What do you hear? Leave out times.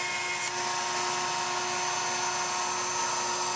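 CNC router cutting through wood as it surfaces away the waste of a glued-in inlay plug, with dust extraction pulling through the brush dust shoe.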